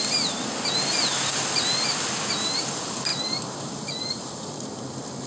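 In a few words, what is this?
bird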